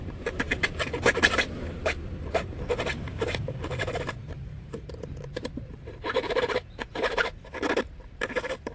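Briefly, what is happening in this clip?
Small metal hand file rasping on a steel fishing hook, cutting the barb into the hook's point. It goes in runs of quick strokes with short pauses between them.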